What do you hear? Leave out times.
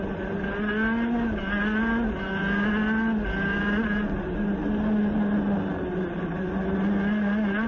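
Onboard sound of a high-revving racing engine at full throttle.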